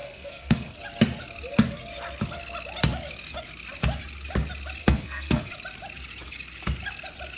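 Irregular sharp knocks and taps on a hardwood floor, roughly one or two a second, as a Moluccan cockatoo handles a plush crab toy, dropping and dragging it and stepping about.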